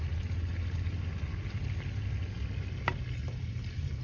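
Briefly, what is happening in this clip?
Food sizzling in a frying pan on a small wood-burning camp stove, with sharp clinks as the pan's lid comes off and the food is lifted out.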